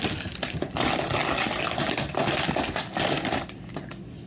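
A crinkly plastic snack bag being handled and rustled for about four seconds, then going quiet.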